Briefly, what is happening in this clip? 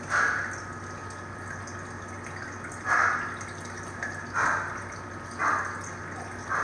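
Reef aquarium water trickling and dripping over a low steady hum.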